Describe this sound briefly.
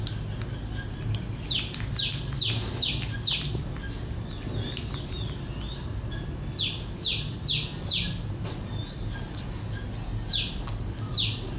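Small birds chirping faintly in three quick runs of three to five short, high, falling chirps, over a low steady hum.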